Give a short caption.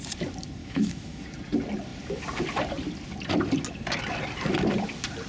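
Small waves lapping and slapping against the hull of a drifting open boat.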